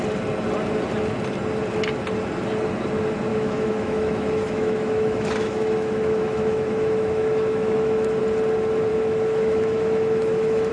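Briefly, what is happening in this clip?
Inside the cabin of a Bombardier CRJ regional jet on its takeoff roll: its rear-mounted General Electric CF34 turbofans at takeoff thrust make a steady whine that climbs slightly in pitch over a loud rushing roar.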